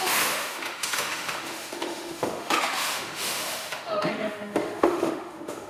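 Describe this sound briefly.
Tissue paper rustling as a gift box is pulled out and opened, with a few soft knocks of the box being handled on the counter.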